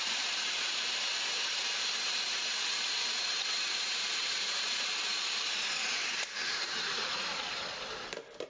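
Electric food processor running steadily, chopping bell peppers, onion, garlic and cilantro into sofrito. It switches off about eight seconds in.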